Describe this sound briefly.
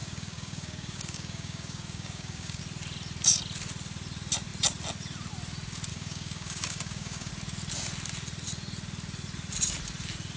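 Dry leaves crackling and rustling in a few short bursts as a dead squirrel is handled on a bed of them, over a steady low hum.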